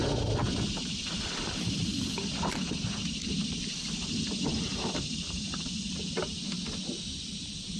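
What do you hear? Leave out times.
A steady, high-pitched insect chorus runs throughout.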